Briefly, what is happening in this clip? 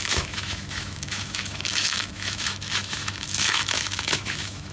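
Soapy car sponge being squeezed and torn apart by hand.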